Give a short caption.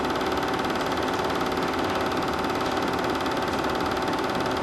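Super 8 film projector running steadily, a constant mechanical whir with a fixed hum.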